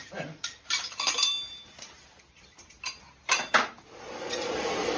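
Brass plumbing fittings, copper pipe and a metal spanner clinking and knocking together as a brass valve body is handled and worked onto copper pipe: a few sharp clinks about a second in and two more about three and a half seconds in. A steady hum comes up near the end.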